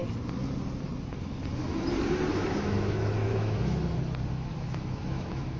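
A car passing close by on the road, its tyre and engine noise swelling to a peak about two and a half to three and a half seconds in, then easing off.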